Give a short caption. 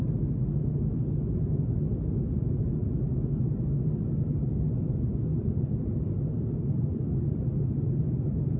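Steady cabin noise of an Airbus A330-300 airliner in flight: a constant low rumble of engines and rushing airflow.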